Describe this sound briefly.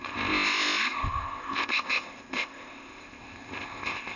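Dirt bike engine being ridden hard, its revs rising and falling over and over as the throttle is worked, with wind buffeting the microphone.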